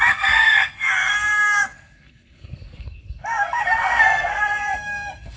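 Roosters crowing twice. The first crow lasts about two seconds from the start. A second, lower-pitched crow follows about a second and a half later and runs for about two seconds.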